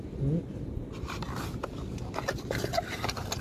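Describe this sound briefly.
Handling noise of a new wheel grease seal and its cardboard box: scattered small clicks and scrapes.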